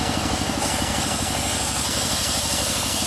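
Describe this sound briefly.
Sawmill machinery running steadily: a continuous engine drone with a thin, steady high whine above it.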